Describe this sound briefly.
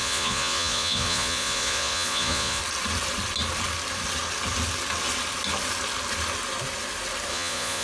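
Chicken pieces with garlic, onion and ginger sizzling in oil in a nonstick pot, stirred with a wooden spatula, with a few sharp clicks of the spatula against the pot.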